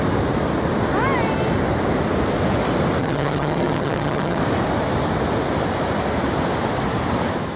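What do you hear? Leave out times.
Surf washing onto a sandy beach.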